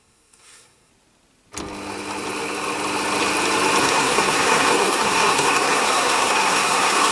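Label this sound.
lathe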